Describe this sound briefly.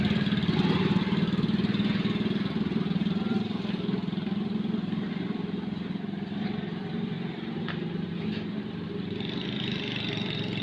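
A small vehicle engine running steadily, a low hum that carries on without a break.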